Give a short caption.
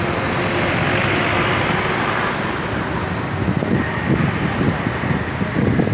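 Steady road traffic noise from passing vehicles.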